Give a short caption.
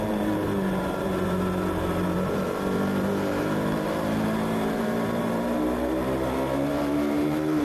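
Aprilia RSV 1000 R's 60-degree V-twin engine at track speed, heard onboard: its pitch climbs under acceleration, falls as the throttle is eased, and drops sharply at a few gear changes, with a steady rush of wind noise over it.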